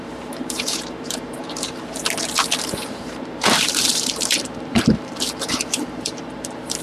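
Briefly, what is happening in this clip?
Clear plastic bag crinkling and rustling in irregular bursts as it is handled and opened.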